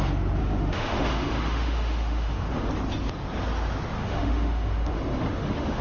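Boat engine running steadily while wind buffets the microphone and the sea rushes along the hull; the low wind rumble grows heavier about half a second in.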